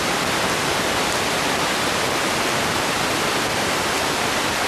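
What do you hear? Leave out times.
Steady, even hiss that does not change, like a fan or white-noise machine.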